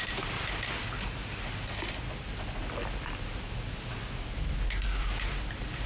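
Scattered small clicks and taps at uneven intervals in a quiet room, from people sipping schnapps and handling small drinking glasses.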